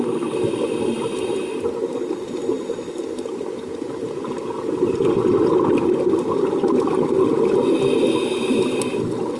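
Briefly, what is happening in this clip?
Scuba diver's regulator breathing heard underwater.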